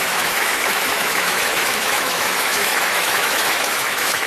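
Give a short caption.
Audience applauding.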